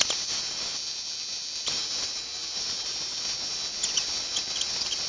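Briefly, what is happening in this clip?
Six-wheel combo cabbing machine running with a steady high whir while a hard stone is ground by hand on its wet 280-grit soft wheel, with scattered sharp squeaks and clicks as the stone is pressed and moved against the wheel.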